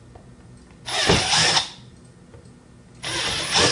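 Cordless drill with a 1/4-inch bit boring out two pilot holes in the plastic wall of an organizer box: two short bursts of drilling, about a second in and again near the end.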